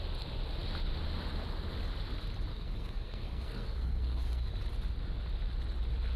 開元港, Koto island - In the dock
In the dock, Sound tideㄝConstruction Sound
Taitung County, Taiwan, 28 October